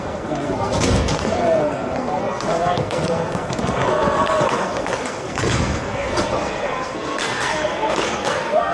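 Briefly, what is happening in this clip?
Inline hockey game in an indoor rink: indistinct voices and shouts of spectators and players throughout, with repeated sharp clacks and thuds of sticks and puck against each other and the boards.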